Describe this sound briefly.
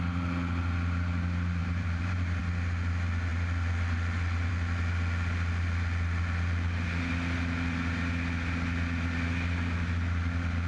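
Aerobatic plane's piston engine and propeller running steadily at high power, heard from a camera on the wing.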